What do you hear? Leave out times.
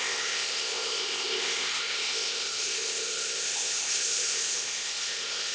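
Two clicks.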